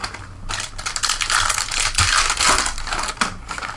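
Foil wrapper of a Panini Certified basketball card pack being torn open and crinkled, a crackling rustle that builds about a second in and is loudest near the middle.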